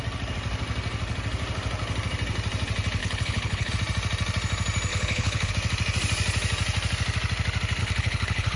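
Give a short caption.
Honda Rebel 250's single-cylinder engine idling steadily with an even, fast low thrum.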